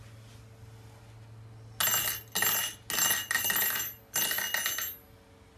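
Ice-fishing rattle reel ringing in four or five quick metallic bursts, starting about one and a half seconds in: a fish is taking line off the reel on a bite.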